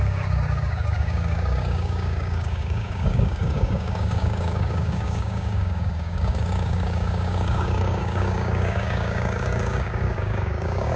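Rock crawler buggy's engine running at low revs as it crawls over boulders, with a brief clatter about two and a half to three and a half seconds in and the engine revving up near the end.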